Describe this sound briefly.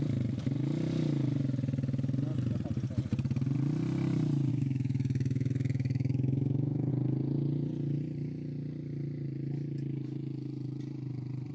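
A small engine puttering at idle.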